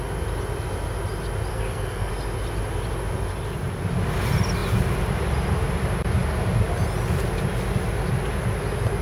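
Steady high-pitched insect trilling in grass at dusk. About halfway through, a broad low rumble of wind or handling noise grows louder beneath it.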